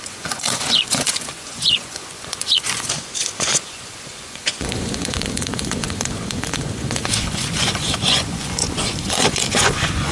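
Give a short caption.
Sharp, scattered cracks and clicks of dry sticks and metal fire tongs being worked over a campfire's embers.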